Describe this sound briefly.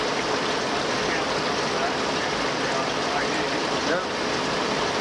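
Six-spindle Cone automatic lathe running under cut, cutting oil gushing and splashing over the tools and work, a steady loud machine noise with a constant hum.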